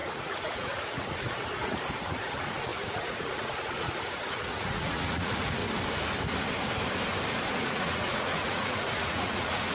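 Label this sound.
ambient noise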